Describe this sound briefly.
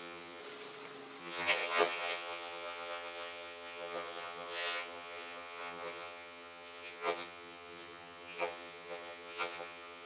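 Wooden chopsticks stirring a thin, foamy beer batter in a metal bowl: soft wet mixing with scattered light clicks and taps against the bowl.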